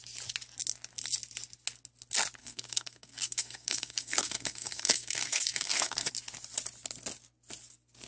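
A 2015 Upper Deck CFL Football foil card pack being torn open and crinkled in the hands, a dense crackling that thins to a few light clicks near the end.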